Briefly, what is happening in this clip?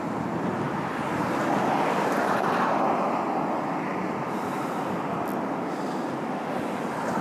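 City street traffic: cars passing one after another, each swelling up and fading away over a steady road hum, with a couple of brief clicks.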